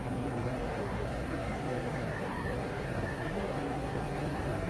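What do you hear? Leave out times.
Container ship engine-room machinery running: a steady mechanical drone with a low hum and a faint high whine.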